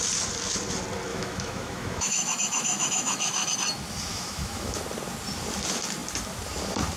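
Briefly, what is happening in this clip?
Axe bit being honed by hand with a round sharpening stone: rasping strokes of stone on steel.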